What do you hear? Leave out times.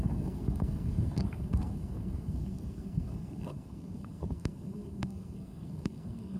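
Stream water heard through a camera held underwater.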